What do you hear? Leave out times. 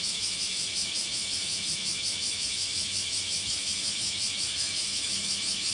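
A dense chorus of calling frogs.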